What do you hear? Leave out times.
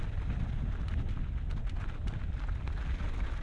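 Wind buffeting the camera microphone over the crackle and rattle of a mountain bike rolling down loose, rocky dirt singletrack, with many small clicks and knocks from tyres and bike on the stones.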